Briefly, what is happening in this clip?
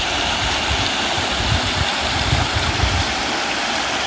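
Small rocky stream splashing over low cascades, a steady rushing hiss.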